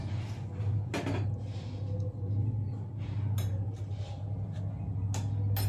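A few sharp clinks of kitchen dishes and utensils, about four over several seconds, over a steady low hum.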